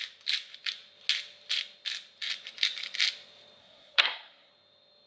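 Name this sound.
pepper grinder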